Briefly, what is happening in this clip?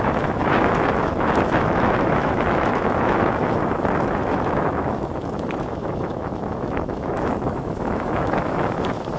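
Wind rushing over the microphone of a riding mountain biker's camera, with a continual clatter and rattle from the mountain bike rolling fast over a rough dirt trail.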